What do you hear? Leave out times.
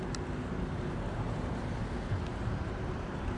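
Road traffic noise.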